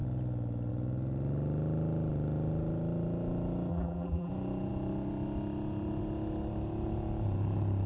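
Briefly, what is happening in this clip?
Yamaha XS850 three-cylinder motorcycle engine idling.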